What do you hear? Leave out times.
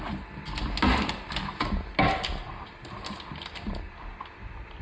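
A spatula spreading thick cake batter across a parchment-lined metal baking tray: faint scraping and small clicks.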